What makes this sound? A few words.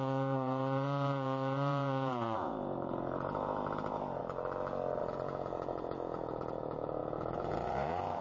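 chainsaw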